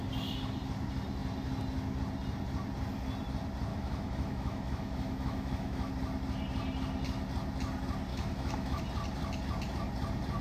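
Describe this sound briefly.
Diesel locomotive engine running with a steady low drone as it hauls a passenger train slowly in along the track.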